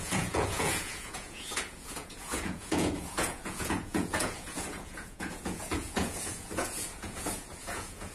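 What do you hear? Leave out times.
Hands patting and slapping flatbread dough on a cloth-covered floor.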